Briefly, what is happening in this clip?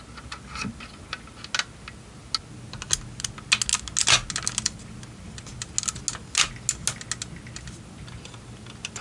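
Parts of a Metal Composite Zeta Plus action figure clicking and clacking irregularly as they are handled and snapped together.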